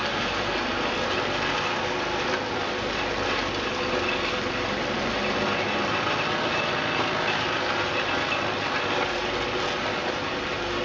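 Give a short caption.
Two-stage snowblower engine running steadily under load, its upgraded impeller throwing wet snow.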